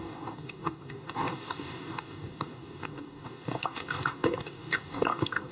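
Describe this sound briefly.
Close-miked mouth sounds of a person chewing and biting raw yellow stingray liver, with many irregular short clicks and chewing noises.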